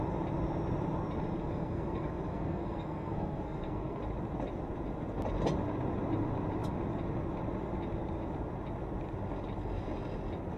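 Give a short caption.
Semi truck's diesel engine and road noise heard inside the cab, a steady low rumble while driving slowly.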